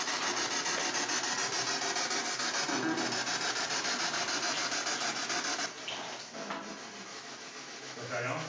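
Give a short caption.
A ghost-hunting noise device, 'the machine', playing loud, harsh, wavering static that hurts the ears.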